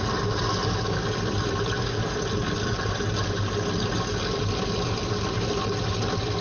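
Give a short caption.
Steady rush and trickle of water from a reef aquarium's circulation and filtration, over a low, even pump hum.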